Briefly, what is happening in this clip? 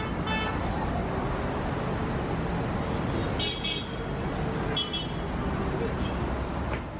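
Busy road traffic: a steady rumble of cars and buses.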